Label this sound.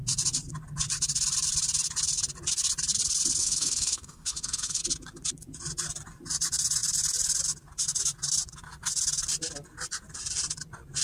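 marker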